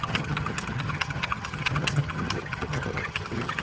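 Kathiyawadi mare's hooves clip-clopping on an asphalt road as she is ridden in the revaal chaal gait: a quick, uneven run of sharp clicks.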